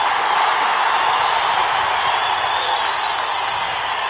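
Large audience cheering and clapping, a steady wash of crowd noise that eases slightly near the end.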